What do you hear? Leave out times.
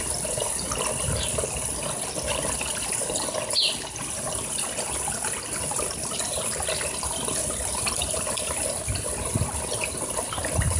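Water running steadily into a garden koi pond, an even trickling splash.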